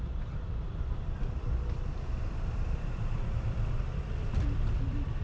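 Road traffic outdoors: cars passing, heard as a steady low rumble.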